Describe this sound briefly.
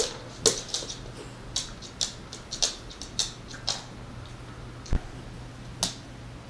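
Small dog's claws clicking and tapping on a hardwood floor as it moves about, in irregular clusters of short sharp clicks.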